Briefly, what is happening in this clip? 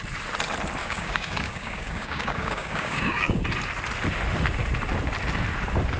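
Wind rushing over a helmet-mounted GoPro's microphone, over the rumble of a Santa Cruz Chameleon hardtail's 27.5+ tyres on dirt trail, with scattered clicks and knocks from the bike.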